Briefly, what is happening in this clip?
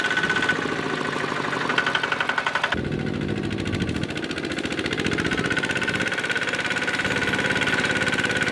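Kubota walking tractors' single-cylinder diesel engines running hard under load, hauling rice-laden trailers through soft mud.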